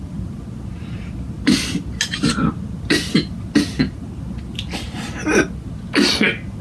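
A man coughing after a hit of marijuana smoke from a bong: a run of short coughs starting about one and a half seconds in, loudest near the end.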